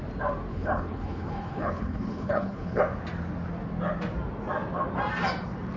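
A string of short, pitched animal calls, one or two a second, over a steady low hum; the loudest comes about two and a half seconds in.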